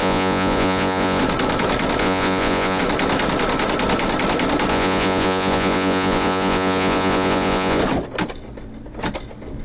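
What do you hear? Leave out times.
Computerized embroidery machine stitching free-standing lace: a steady whirr with a whine that steps and slides up and down in pitch as the stitching speed changes.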